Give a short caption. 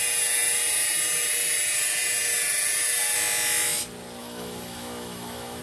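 Bench buffer motor running with a steady hum.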